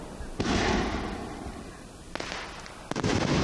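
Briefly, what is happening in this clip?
Aerial fireworks bursting close overhead.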